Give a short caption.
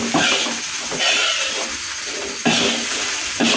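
Fried rice stir-frying in an aluminium wok.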